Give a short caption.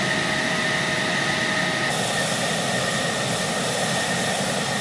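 F-16 Fighting Falcon jet engine running at idle during hot-pit refuelling: a steady rushing noise with a high whine over it. The level and tone shift abruptly several times as the shots change.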